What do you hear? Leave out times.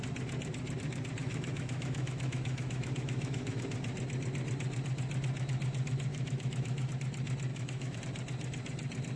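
SGE2320EL high-speed raschel warp knitting machine with latch needles, running at speed: a steady, rapid mechanical clatter over a low hum.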